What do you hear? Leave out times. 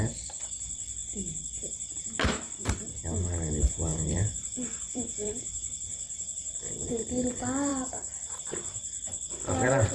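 Crickets chirping in a steady, high-pitched trill, with low voices here and there.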